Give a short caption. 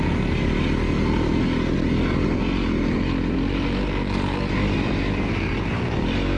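Honda CRF250L's single-cylinder four-stroke engine running while riding, its pitch rising and falling with the throttle.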